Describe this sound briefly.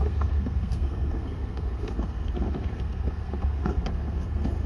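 Hands screwing a plastic Posi Tap wire connector onto turn-signal wiring.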